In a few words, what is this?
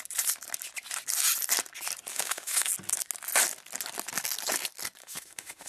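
foil wrapper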